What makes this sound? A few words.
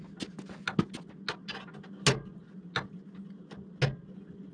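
engine hoist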